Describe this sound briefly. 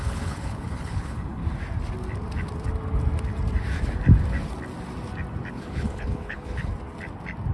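Mallard ducks quacking in short repeated calls over a steady low rumble.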